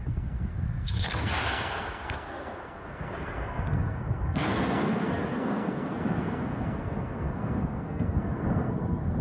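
A 100 mm (4-inch) aerial firework shell is fired from its mortar with a sharp report about a second in. About three and a half seconds later it bursts with a louder, sharper bang that echoes away slowly. Wind rumbles on the microphone throughout.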